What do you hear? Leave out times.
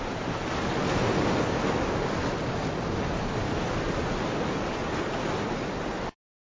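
Ocean surf washing steadily onto a beach, a continuous rushing hiss of breaking waves.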